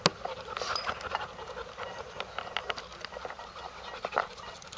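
A dog panting, with scattered small clicks and rustles.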